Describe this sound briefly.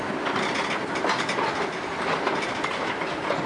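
Train running along the track, its wheels clicking sharply over rail joints now and then.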